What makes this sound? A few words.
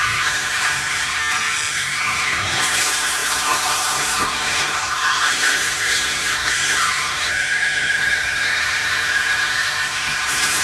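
electric shaver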